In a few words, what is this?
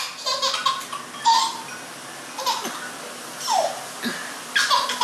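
child laughter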